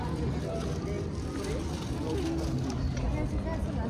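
Street ambience: faint voices of passers-by over a low, steady hum of traffic.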